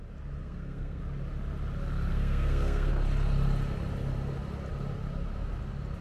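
A motor vehicle driving past on the street. Its engine hum and road noise grow louder to a peak about three seconds in, then fade away.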